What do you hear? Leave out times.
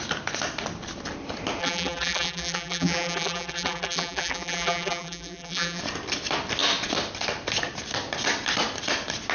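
Deck of oracle cards shuffled by hand.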